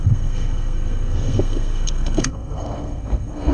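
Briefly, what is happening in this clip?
Clicks, knocks and rustles from a handheld camera being moved around inside a car, over a steady low hum.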